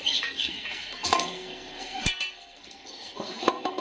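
Stainless steel dog bowls knocking and ringing on a tiled floor as dogs eat from them: a sharp clang about two seconds in and a few more clinks near the end, each leaving a brief metallic ring.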